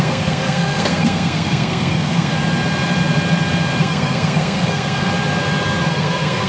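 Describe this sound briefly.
Steady flight-deck noise of a Boeing 737-800 with its engines shut down.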